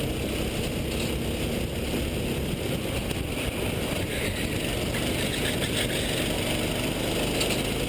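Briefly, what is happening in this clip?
Racing kart engine under way at race pace, its pitch rising and falling as the kart speeds up on straights and slows for corners, over a steady rush of noise.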